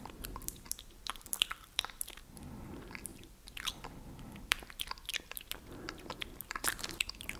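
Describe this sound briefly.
Tongue clicks and wet mouth sounds made right against a foam-covered handheld recorder microphone: a dense, continuous run of sharp clicks and smacks.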